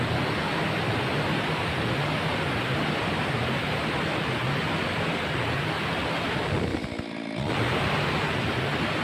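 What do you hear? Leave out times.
Stihl MS382 two-stroke chainsaw at full throttle, ripping lengthwise down a timber beam with the chain cutting steadily.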